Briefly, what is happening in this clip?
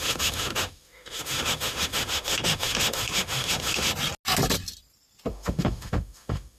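Hand saw cutting through a wooden pole in steady back-and-forth strokes.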